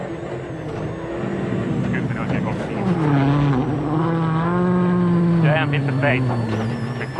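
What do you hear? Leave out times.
A World Rally Car's turbocharged four-cylinder engine running hard on a gravel special stage.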